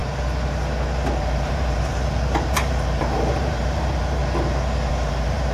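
Hood gas strut being fitted to its mount under the raised hood of a Ford F-250 Super Duty: one sharp click about two and a half seconds in, over a steady low hum.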